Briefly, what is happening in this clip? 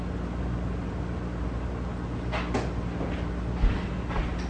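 A few light clicks and taps from small handling.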